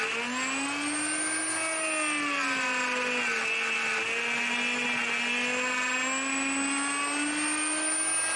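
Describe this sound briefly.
Handheld plunge router motor running at full speed with a high whine.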